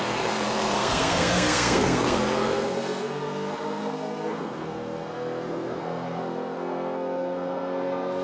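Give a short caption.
Two drag-racing vehicles, one a Ford SVT Lightning pickup, launching at full throttle.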